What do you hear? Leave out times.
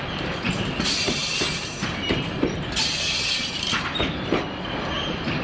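Container freight train's flat wagons rolling past close by: a steady low rumble with repeated clicks of wheels running over rail joints.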